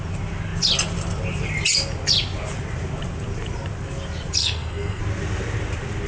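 Short, high bird chirps, about five scattered through, each a quick falling note; the loudest comes a little over one and a half seconds in.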